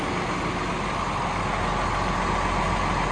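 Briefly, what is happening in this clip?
Hino 7.6 L diesel engine idling steadily, with an even low hum.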